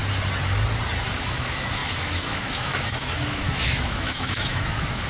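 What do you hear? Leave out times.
A few light metallic clicks from a steel nail lifter being worked and handled, over a steady low hum.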